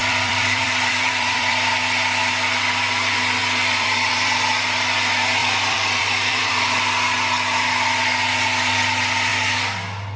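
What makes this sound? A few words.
hair dryer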